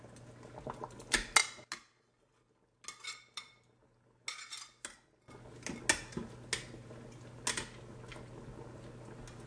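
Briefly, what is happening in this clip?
Metal utensils clinking against the stainless steel inner pot of an Instant Pot and a ceramic plate.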